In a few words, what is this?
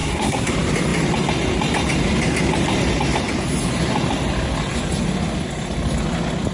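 train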